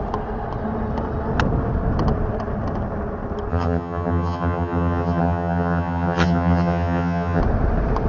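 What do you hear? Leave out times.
Lankeleisi X3000 1000 W e-bike riding along, its motor giving a steady hum over tyre and wind noise, with scattered clicks and rattles.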